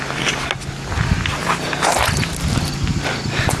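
Footsteps on dirt and handling knocks as the camera is carried, with a sharp click just before a second in. A faint, steady lawn mower engine drone sits underneath.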